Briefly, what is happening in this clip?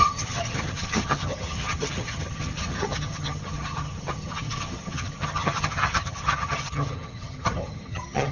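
Dobermann puppies eating chicken wings with their heads inside a tipped-over metal bin: a steady run of small crunching, clicking and scraping noises, with snuffling and panting.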